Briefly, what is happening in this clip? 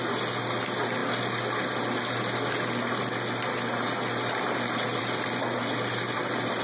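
1986 Lady Kenmore 90 series top-loading washer agitating a sudsy load: water churning and sloshing steadily over a constant motor hum.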